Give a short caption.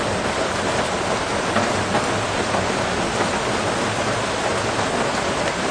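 Steady rain falling on pavement and leaves: an even hiss with scattered sharper ticks of single drops.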